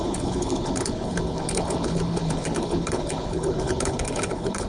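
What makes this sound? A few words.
floor jack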